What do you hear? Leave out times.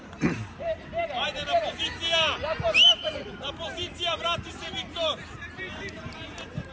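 Overlapping shouts and calls, mostly high-pitched children's voices, from players and touchline spectators at a youth football match.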